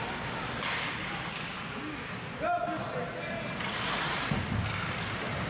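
Ice hockey game sound in an indoor rink: skates scraping the ice and sticks knocking, with players and spectators calling out. One louder call comes about two and a half seconds in.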